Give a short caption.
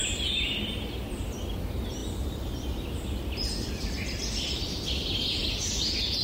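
A dense chorus of many birds chirping and calling at once, carrying on without a break, over a low, even background rumble.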